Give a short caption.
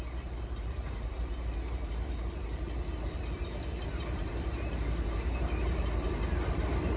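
GE B23-7 diesel locomotive approaching with a heavy low engine rumble that grows steadily louder.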